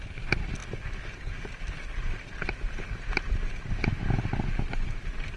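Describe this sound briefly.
Mountain bike rolling over grass and a gravel fire road, with tyre crunch, a low rumble and frequent irregular clicks and knocks as the bike rattles over bumps.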